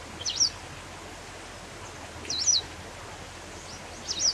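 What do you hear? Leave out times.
White wagtail calling.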